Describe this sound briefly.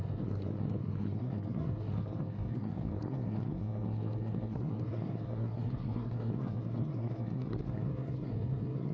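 Harley-Davidson Fat Boy's V-twin engine running steadily at cruising speed, picked up close to the engine from a mount on the frame, with wind and road noise.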